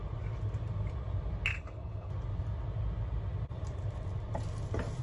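Wooden spatula stirring and turning damp raw long-grain rice in a wok as it is dry-fried in a little oil, with a sharp knock of the spatula on the pan about one and a half seconds in and a lighter one near the end, over a steady low hum.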